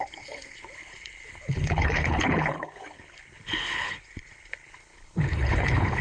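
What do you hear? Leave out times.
Diver breathing underwater through a regulator.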